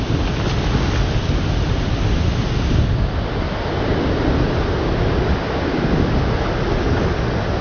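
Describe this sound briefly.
Steady rush of turbulent water pouring from a dam's open spillway gates, with wind buffeting the microphone.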